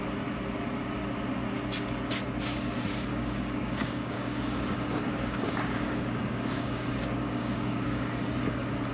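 A steady low mechanical hum, with a few light clicks, the sharpest about three and a half seconds in.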